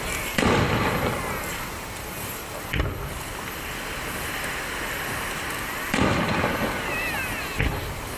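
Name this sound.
fireworks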